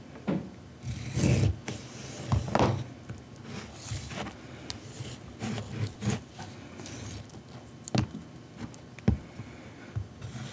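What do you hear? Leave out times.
Chef's knife slicing a whole, unpeeled avocado crosswise into rounds.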